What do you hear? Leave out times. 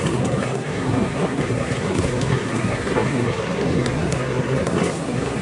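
Sealcoat spray rig running steadily, its engine and pump droning under the hiss of asphalt sealer spraying from a hand wand onto the pavement.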